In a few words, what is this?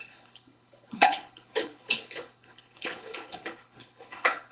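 clatter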